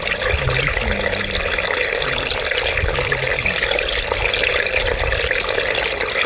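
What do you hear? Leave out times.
Shallow mountain stream running over rocks close by: a steady rush of trickling water.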